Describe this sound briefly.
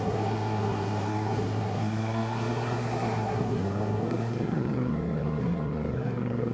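Pickup truck engine revving up and falling back again and again, its tyres spinning in deep mud as the truck works to get through.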